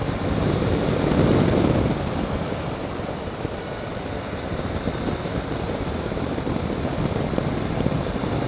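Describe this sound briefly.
Wind rushing over the microphone while riding a Triumph Tiger 800 XCx on a dirt road.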